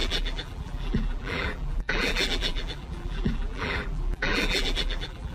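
Rhythmic breathy panting, about one breath a second, with a short low blip every couple of seconds.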